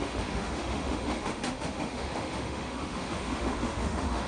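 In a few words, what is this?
freight train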